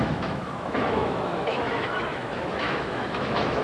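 Bowling-centre ambience: the pin crash dies away at the start, then a steady rumble of lanes and pinsetter machinery with crowd murmur.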